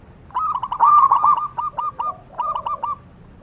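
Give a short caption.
Zebra dove (perkutut) cooing: phrase after phrase of quick, rolling runs of short coo notes at one pitch, each with a few louder accented notes, separated by short pauses.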